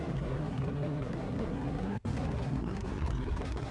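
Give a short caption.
Loud, steady engine drone with wind rushing on the microphone at high speed.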